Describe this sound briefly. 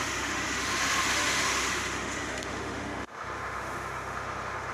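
An engine idling steadily, a low even drone.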